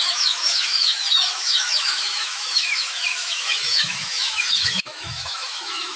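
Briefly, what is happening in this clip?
A dense chorus of small birds chirping, many short high chirps overlapping without a break, with a couple of sharp clicks and a few brief low sounds.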